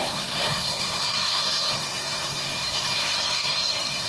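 Large sawmill band saw cutting lengthwise through a log, a steady hissing rasp that grows louder twice as the log is pushed through the blade.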